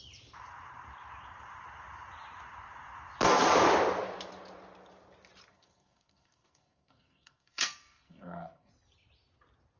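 A single shot from a Glock 20 pistol in 10mm Auto, ringing out with an echo tail that dies away over about a second and a half. About four seconds later comes one sharp click.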